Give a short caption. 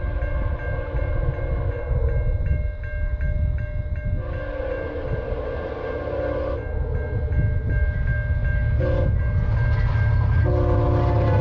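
Level-crossing bell ringing steadily while a VIA Rail GE P42DC-hauled passenger train approaches, sounding its horn in the grade-crossing pattern.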